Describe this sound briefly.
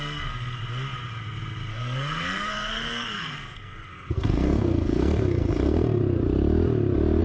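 Small gas engine revved up and down over and over.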